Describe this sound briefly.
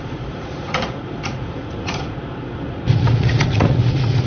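Scattered sharp clicks and snips of hand wire strippers cutting and stripping Romex cable wires.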